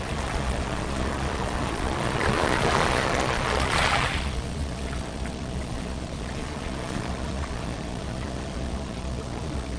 Tamsui River, New Taipei City - Acoustic wave water
Acoustic wave water, There are boats on the river
Zoom H2n MS+XY